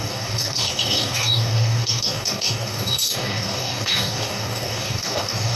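Metal slotted spoon scraping and clinking against the inside of a metal pressure cooker as meat masala is stirred, with a sharp clink about three and a half seconds in.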